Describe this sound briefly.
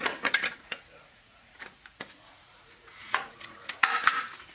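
Internal steel parts of a 6R80 automatic transmission clinking and rattling against each other and the aluminium case as they are worked into place by hand. The clinks are irregular and sharp.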